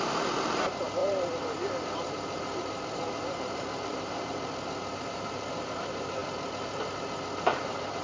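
A heavy machine's engine idling steadily. Faint voices can be heard in the first couple of seconds, and a single sharp click comes near three-quarters of the way through.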